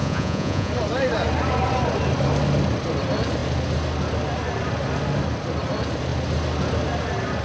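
Zolfe GTC4 sports car engine running at low speed, a steady low engine note as the car rolls slowly, with faint voices of people around it.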